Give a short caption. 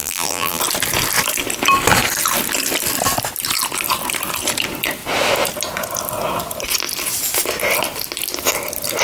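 Close-miked chewing of cheesy shepherd's pie (ground beef, vegetables, mashed potato and melted cheese), a dense, irregular run of wet mouth clicks, smacks and soft bites.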